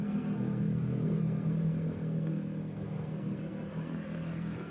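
An engine running steadily, a low, even hum.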